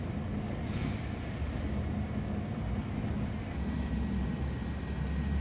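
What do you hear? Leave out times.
Double-decker bus running close by, a low engine rumble that grows steadily louder.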